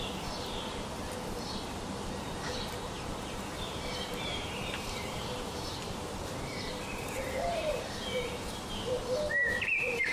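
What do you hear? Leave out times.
Small birds chirping.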